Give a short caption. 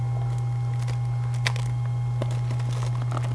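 Cellophane shrink-wrap being picked at and peeled off a Blu-ray case: scattered crinkles and crackles.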